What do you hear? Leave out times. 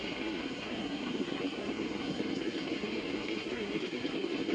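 G-scale model steam locomotive, Cumbres & Toltec No. 463, running along the garden railroad track with a steady running noise that does not change.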